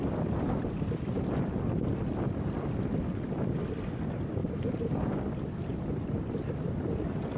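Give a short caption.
Wind buffeting the microphone: a low, rumbling noise throughout.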